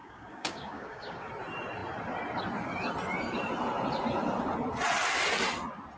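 Bicycle tyres rolling on wet asphalt, growing louder as the bike approaches, then a loud scratching skid lasting about a second as the tyre slides sideways in a drift.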